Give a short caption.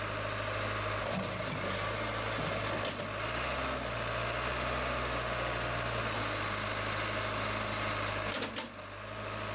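1986 John Deere 410C backhoe loader's diesel engine running steadily while the boom and front loader bucket are worked. The engine note shifts and dips several times.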